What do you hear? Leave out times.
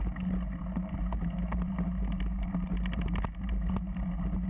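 Off-road vehicle engine running at a steady pitch while driving over a rough dirt and stony track, with frequent knocks and rattles from the bumps.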